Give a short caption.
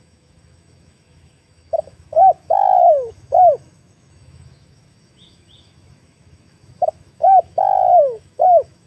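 Spotted dove cooing.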